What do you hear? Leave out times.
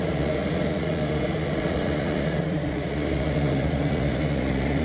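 Arctic Cat side-by-side UTV's engine running steadily at speed on a gravel road.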